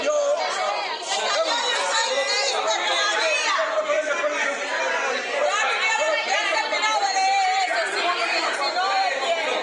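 Many voices talking over one another in a large hall, a loud, continuous jumble of overlapping speech among council members arguing.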